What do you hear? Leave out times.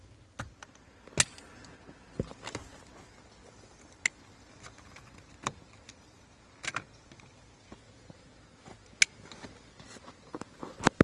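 Scattered sharp clicks and knocks of plastic and metal as the ignition switch and its wiring connector are worked loose from under the steering column, about a dozen in all.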